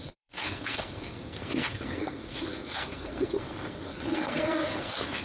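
Footsteps crunching on dry leaf litter and brushing through undergrowth, irregular steps that grow louder and closer together toward the end. Just before them, a faint steady insect drone cuts off abruptly.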